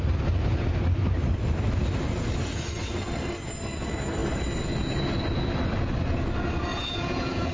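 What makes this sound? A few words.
freight train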